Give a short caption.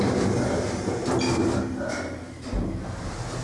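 Koch traction elevator, modernised by Zippels Aufzug Dienst, with the car's sliding doors running and clunking at the landing.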